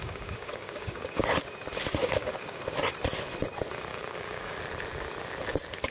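Irregular crunching steps in snow, with a few sharp clicks from handling.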